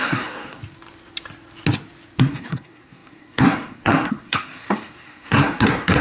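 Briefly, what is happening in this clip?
Butt of a screwdriver handle tapping repeatedly, knocking the last piece of peel-and-stick metal tile into a tight corner.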